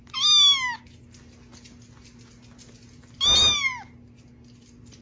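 Kitten meowing twice, about three seconds apart: two short, high meows, each falling in pitch at the end.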